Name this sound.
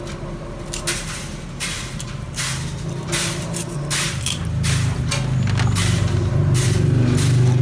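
fish scaling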